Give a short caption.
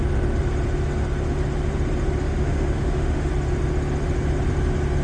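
Rotax 912 four-cylinder engine of an AeroTrek/EuroFox light sport aircraft idling steadily, its propeller turning slowly, heard from inside the cockpit.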